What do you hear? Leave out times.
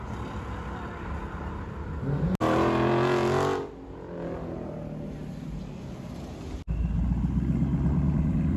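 Car engines pulling away and driving past, in short cut-together clips.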